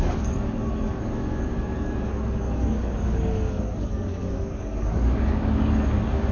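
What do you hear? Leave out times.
Scania Omnicity bus's diesel engine and road noise, heard from inside the cabin as a steady low drone.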